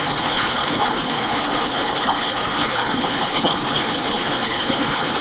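Wastewater pouring steadily from nearly full 6-inch and 3-inch discharge pipes into a drain: an even, unbroken rush of water.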